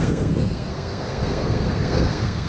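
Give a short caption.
Ocean surf breaking and washing up a sandy beach.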